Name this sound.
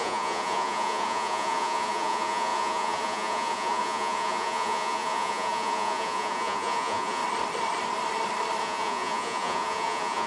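blender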